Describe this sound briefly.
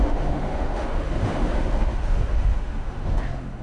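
Mercedes-AMG car engine running on the track.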